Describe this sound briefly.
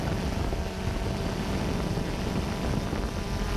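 DJI Phantom 2 quadcopter's four rotors buzzing with a steady multi-tone whine, heard from the camera mounted on the drone, with wind noise.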